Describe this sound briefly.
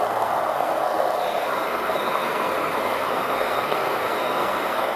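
Hair dryer on a low setting blowing steadily.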